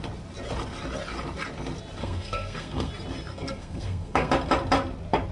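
Steel spoon stirring and scraping a thick spice masala frying in oil in a metal pot, with a soft sizzle: the masala is fried until the oil separates. Near the end the spoon knocks sharply against the pot several times in quick succession.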